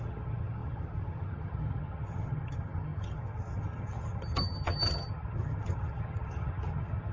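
A few sharp metallic clinks close together about four seconds in, with a short bell-like ring, as small metal parts are handled during engine-bay work. Under them is a low, steady background rumble.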